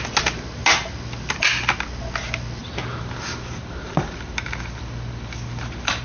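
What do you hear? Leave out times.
Light, irregular plastic clicks and taps from a Wacom Bamboo pen tablet's removable back cover being handled and slid back into place on the tablet's plastic underside.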